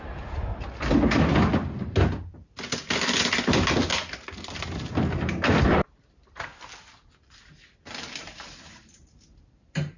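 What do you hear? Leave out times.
Household handling sounds.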